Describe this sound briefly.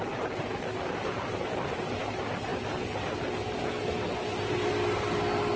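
Motorboat engine running at towing speed under a steady rush of wind and wake water.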